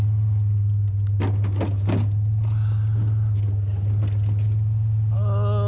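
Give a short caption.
Truck engine running steadily with a constant low drone, heard from inside the cab.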